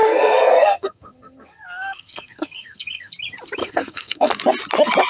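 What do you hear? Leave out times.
Chickens calling.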